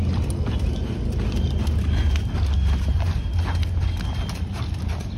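Hoofbeats of a bay horse ridden over the sand footing of a dressage arena: a steady, even rhythm of dull footfalls.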